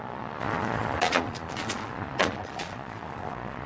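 A handful of short knocks and rustles as trash is handled and taken out of a car, over a steady low hum.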